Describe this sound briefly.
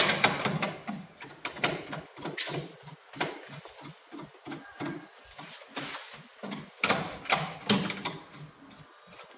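Hand screwdriver turning screws into the metal strike plate of a door frame: irregular clicks, taps and scrapes of metal on metal.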